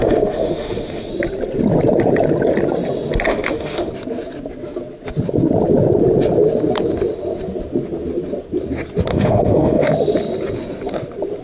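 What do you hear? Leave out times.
Scuba diver breathing through a regulator underwater.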